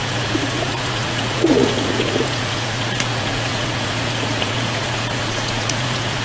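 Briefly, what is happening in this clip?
Underwater microphone sound: a steady hiss with faint scattered clicks and crackle over a steady low hum.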